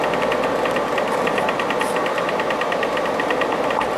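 Kit-built spot welder unit running idle: a steady hum with fast, even ticking. One short sharp click comes about four seconds in.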